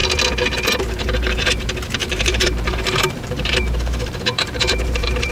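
Light, irregular metal clicks and rattles as the main bearing cap bolts on a 4B12 engine block are loosened and handled.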